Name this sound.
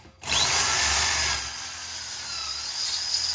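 electric drill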